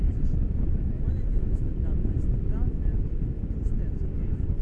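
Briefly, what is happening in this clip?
Wind rushing over a selfie-stick action camera's microphone in paraglider flight: a steady, loud, low rumble.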